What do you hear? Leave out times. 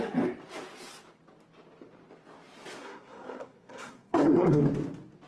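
Styrofoam packing and the cardboard carton being handled: rubbing and scraping as packing is pulled out and the box flaps are moved.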